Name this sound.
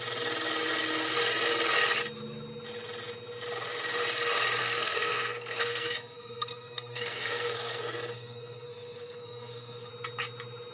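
wood lathe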